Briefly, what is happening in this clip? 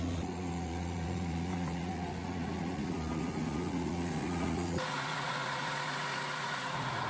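Heavy diesel machinery running steadily around a John Deere forestry skidder mired in mud, with a few brief knocks.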